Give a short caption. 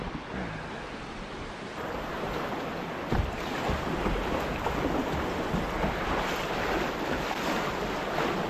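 Rushing whitewater of a high-water river rapid around a solo canoe as it runs through, with wind buffeting the microphone and a few sharp knocks.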